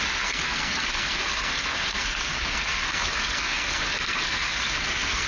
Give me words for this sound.
Soundscapes > Nature
Atmospheric river 10/24/2021
Heavy downpours called Atmospheric rivers , California
heavy-rain, nature, atmospheric-river, rain, field-recordings